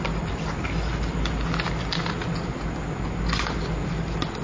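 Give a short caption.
Hands handling a small white cardboard box and its cardboard inserts: light scraping and rustling with a few sharp taps.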